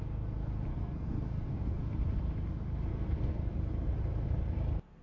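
Motorcycle running steadily as it rides along, heard from the rider's seat. It cuts off abruptly about five seconds in.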